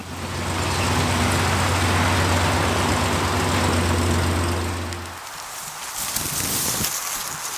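Fire truck's engine running steadily with a low hum, then stopping suddenly about five and a half seconds in. Quieter outdoor background follows.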